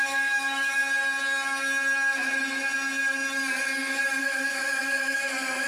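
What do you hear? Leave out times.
Devotional chanting in a mosque.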